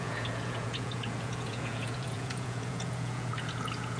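Water from an old aquarium filter trickling and splashing down a small homemade sluice made of half a drainage pipe with a ribbed rubber mat. Under it runs a steady low hum from the filter's motor.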